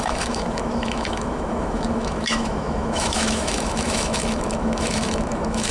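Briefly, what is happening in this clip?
Bubble wrap and plastic bags crinkling and rustling as a new electric hotpot-and-grill cooker is unpacked, with scattered clicks and knocks from the pan being handled.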